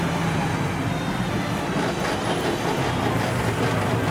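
RICCAR 987 portable sewing machine running at a steady speed, sewing the second step of its four-step buttonhole, with the even rapid clatter of its needle mechanism.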